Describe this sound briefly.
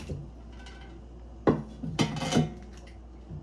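Kitchen knife chopping peeled tomatoes on a wooden cutting board.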